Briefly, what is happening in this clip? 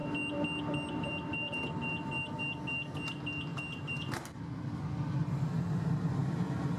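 Inside a double-deck electric suburban train standing at a station: a steady hum.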